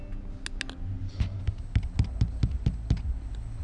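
A run of sharp taps and knocks: a few scattered ones, then a quick string of about four a second near the middle, over a low background rumble.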